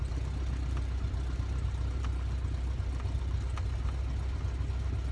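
Cessna light aircraft's piston engine and propeller running steadily, heard inside the cabin as a loud, even, low drone.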